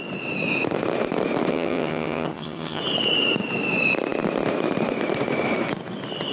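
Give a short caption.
Aerial fireworks display: a dense, continuous run of shell bangs and crackling.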